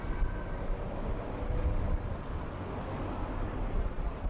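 Police vehicles and road traffic driving past, a dense wash of road noise over a heavy low rumble.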